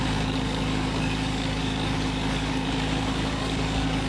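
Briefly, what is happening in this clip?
Antique tractor engine running steadily at a constant speed, driving a sawmill through a long flat belt from its belt pulley.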